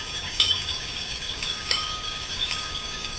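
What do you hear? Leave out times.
A lemon and olive oil dressing being whisked by hand in a small bowl: steady stirring, with about four sharp clinks of the utensil against the bowl. Oil is being drizzled in to emulsify it into a thick cream.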